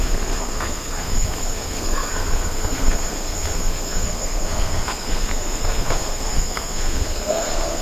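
Steady high-pitched insect chorus, holding two even tones without a break, over a low uneven rumble with a few scattered light taps.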